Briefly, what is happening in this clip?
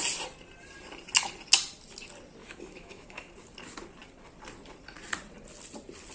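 A person biting and chewing raw cucumber slices close to the microphone: a string of short, sharp, crisp crunches.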